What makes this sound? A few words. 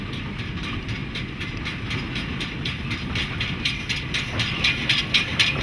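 steam locomotive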